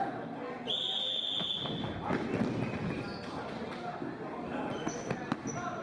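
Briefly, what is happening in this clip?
Many voices chattering and shouting in a large gym hall.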